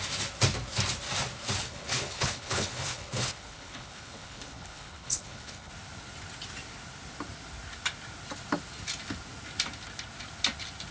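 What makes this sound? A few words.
scrubbing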